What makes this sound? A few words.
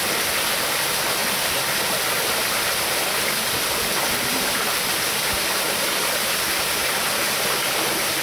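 rushing noise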